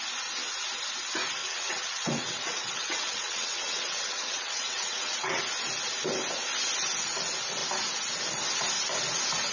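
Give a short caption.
Mushrooms frying in a nonstick wok with a steady hiss.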